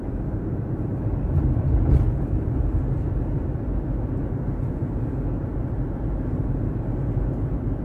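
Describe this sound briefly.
Steady low rumble of engine and tyre noise heard inside the cabin of a car driving along a country road.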